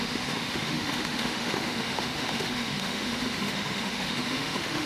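Light rain falling steadily: a soft, even hiss with a few faint ticks of drops.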